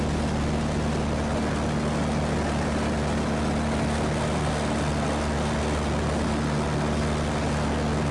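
Just Aircraft SuperSTOL XL's engine and propeller running steadily at takeoff power, heard from inside the cockpit as the plane rolls on the grass strip and lifts off, a constant drone with no change in pitch.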